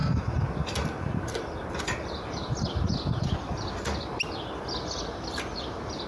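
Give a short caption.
European goldfinch twittering in a string of short, high notes, with a few sharper, louder notes, and its wings fluttering as it hops between perches in a wire cage.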